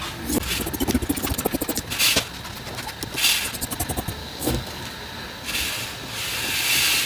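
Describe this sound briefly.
Scissors cutting through dress fabric, with the cloth rustling and sliding on the table between cuts.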